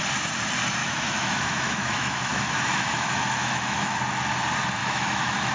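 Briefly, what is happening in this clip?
Heavy diesel farm machinery running steadily.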